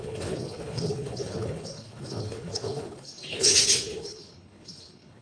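Budgerigars chirping in short, evenly repeated high calls, about two or three a second, with a louder sharp burst about three and a half seconds in, over a steady low hum.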